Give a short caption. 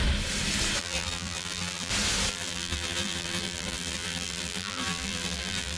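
Steam locomotive hissing steam steadily.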